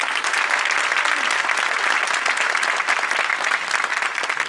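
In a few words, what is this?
applause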